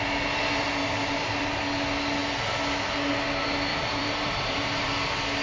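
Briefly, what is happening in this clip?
Jet airliner engines running.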